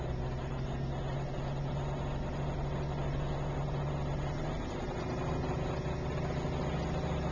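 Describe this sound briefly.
Passenger train running, heard from inside the carriage: a steady low engine hum over the rumble of the ride.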